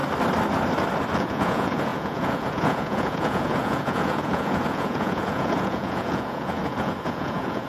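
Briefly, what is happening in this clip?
Wind rushing over the microphone of a motorcycle cruising at expressway speed.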